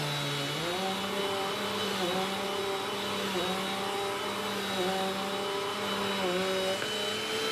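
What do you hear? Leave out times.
Bissell PowerForce Compact upright vacuum cleaner switched on with its foot button, its motor whining up to speed and running kind of loud with a steady hiss as it makes a couple of passes over carpet, its pitch dipping briefly a few times.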